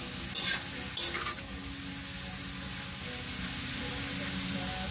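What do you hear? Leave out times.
Diced pork offal sizzling in hot oil in a wok, with a spatula scraping and knocking against the pan in irregular strokes as it is stir-fried.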